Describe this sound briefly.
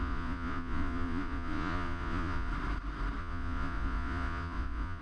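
Snowmobile engine running steadily as the sled travels along a snowy trail, its pitch wavering slightly with the throttle, with wind rushing over the microphone.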